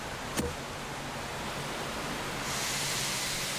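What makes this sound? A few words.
workshop noise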